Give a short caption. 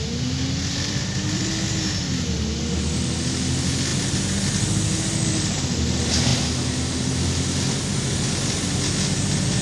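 Wright StreetLite Max micro-hybrid bus's diesel engine and gearbox heard from inside the saloon as the bus accelerates.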